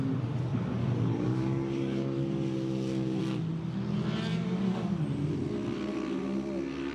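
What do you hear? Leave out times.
Side-by-side UTV engines racing on a dirt track, revving up and dropping back over and over as they accelerate and ease off through the turns.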